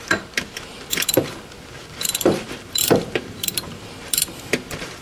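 Scattered short metallic clicks and clinks of a wrench with a T45 Torx bit working on the engine oil drain plug, cracking it loose.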